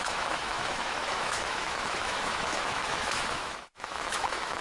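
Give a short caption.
Steady rain, a soft hiss with many individual drops ticking sharply at uneven intervals.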